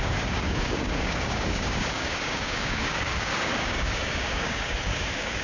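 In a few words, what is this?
wind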